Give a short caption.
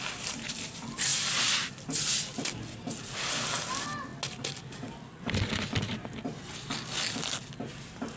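Small gravel chips being scooped by hand and packed into a plastic tub: gritty crunching and rattling scrapes, with sharp clicks of stones against the tub.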